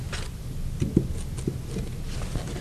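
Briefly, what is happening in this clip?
Scattered light knocks, taps and scrapes of OSB subfloor panels with plastic bases being handled and set into place on a concrete floor, over a low steady hum.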